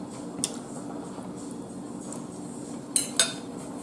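A metal fork clinking against a ceramic bowl: one light tap about half a second in, then two sharper clinks in quick succession about three seconds in.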